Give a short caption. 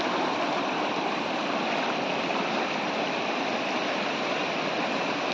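Muddy floodwater swollen by heavy rain, rushing steadily over the ground.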